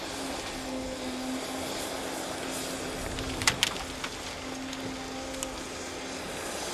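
Cat 330 excavator's diesel engine running steadily under load with a low, even hum. About three and a half seconds in, a quick cluster of sharp cracks of snapping wood.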